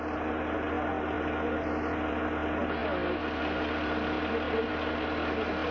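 A lifting crane's engine running steadily under load, a constant hum with a low drone beneath it.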